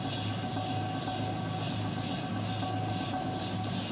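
A steady low machinery-like hum with a faint, regular pulse and a thin higher tone above it.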